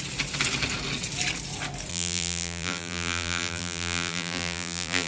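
Water from a garden hose spraying onto potted plants and the soil in their polybags: a steady splashing hiss with a few sharper splats, over a steady low hum.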